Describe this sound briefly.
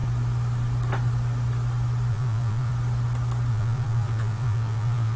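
Steady low electrical or machine hum, unchanging, with a few faint clicks.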